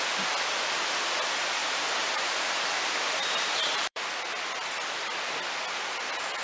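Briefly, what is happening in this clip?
Steady rush of a mountain stream, an even hiss with little low rumble.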